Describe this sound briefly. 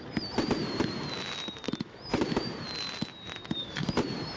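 Fireworks display: rockets and aerial shells going off in a dense, continuous run of bangs and crackles.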